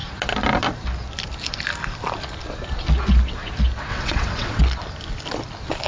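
Hands and a knife gutting a whole fish on a wooden chopping board: irregular wet squelching and scraping, with a few sharp knocks and dull thumps of the fish against the board.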